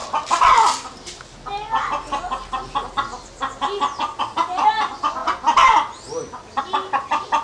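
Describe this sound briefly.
Backyard chickens clucking and cackling.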